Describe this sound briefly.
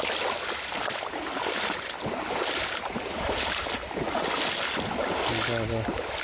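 Legs wading through a shallow, fast-flowing river: irregular splashing and swishing of water with each step, over the steady rush of the current.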